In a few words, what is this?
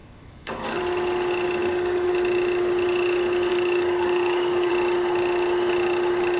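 lathe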